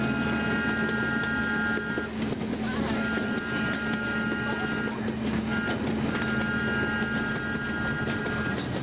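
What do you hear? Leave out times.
Miniature ride-on train running along its track: a steady engine hum with the rumble of the cars.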